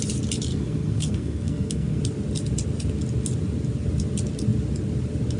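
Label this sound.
Rubik's Cube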